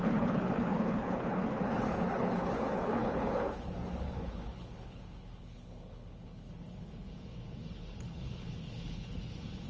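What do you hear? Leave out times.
Automatic soft-touch car wash heard from inside the car: water spraying and soapy cloth strips washing over the body and windows, a continuous rushing.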